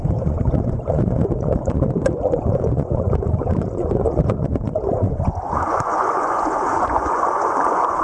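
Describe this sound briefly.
Muffled rushing of river current over a rocky shoal, heard with the camera held underwater, with scattered faint clicks.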